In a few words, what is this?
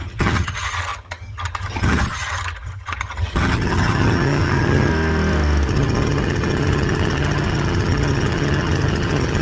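brush cutter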